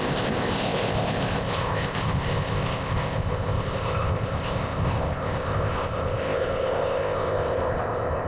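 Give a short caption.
Commuter train of double-deck passenger coaches, in NJ Transit livery, passing close by.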